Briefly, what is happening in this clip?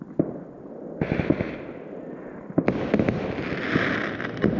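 Distant fireworks and firecrackers going off.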